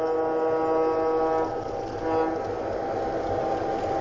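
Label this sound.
model train horn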